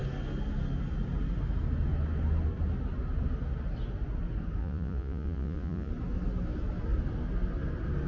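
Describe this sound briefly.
Road traffic passing.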